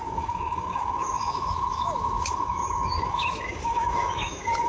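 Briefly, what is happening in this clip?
Birds calling.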